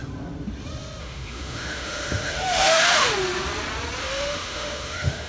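C220R2-SE custom FPV racing quadcopter's brushless motors and propellers whining in flight. It passes close about halfway through in a loud whoosh, the pitch dropping as it goes by and then rising again as the throttle comes up.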